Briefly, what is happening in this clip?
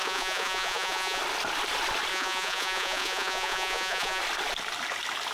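Shallow rocky forest stream running over stones, a steady rush of water.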